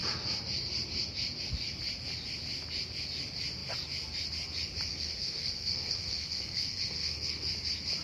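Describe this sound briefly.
A dense chorus of cicadas: a continuous high, rapidly pulsing buzz, with a few faint clicks now and then.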